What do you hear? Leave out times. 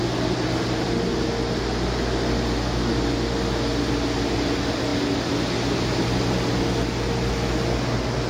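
Cummins ISB 6.7L inline-six turbodiesel running steadily on a test stand, an even, unchanging engine note with no revving. The engine runs well, with no fault heard.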